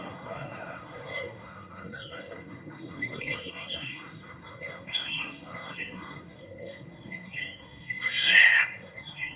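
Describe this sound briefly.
Caged black-naped oriole (Sumbawa kepodang) calling busily.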